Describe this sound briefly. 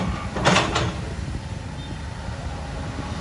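Hyundai 220LC-9S tracked excavator running, its diesel engine droning steadily as it digs and swings through a pile of dolomite sand, with occasional knocks and scrapes from the bucket.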